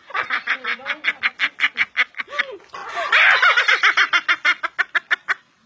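Two women laughing hard in long fits of rapid, breathy pulses, about seven or eight a second. There are two fits, and the second, starting about two and a half seconds in, is louder.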